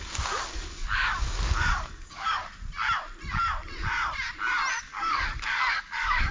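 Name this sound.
bird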